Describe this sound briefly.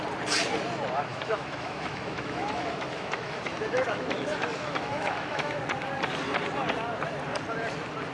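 Footsteps on a paved path, a run of light clicks.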